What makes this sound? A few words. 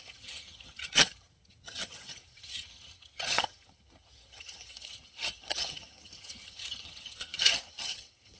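hand tools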